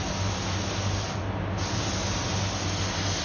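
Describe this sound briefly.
Gravity-feed compressed-air spray gun spraying paint onto a car panel. A few short trigger bursts come first.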